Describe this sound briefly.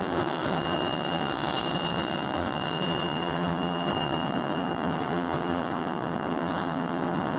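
Metro train running past the platform.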